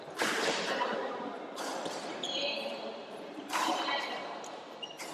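Badminton rally: rackets strike the shuttlecock four times, about a second and a half apart, each hit sharp and ringing briefly in a large hall.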